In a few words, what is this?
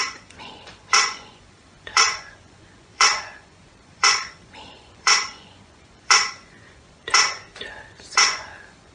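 metronome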